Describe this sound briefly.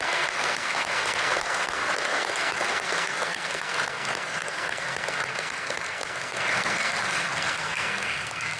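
Audience applauding.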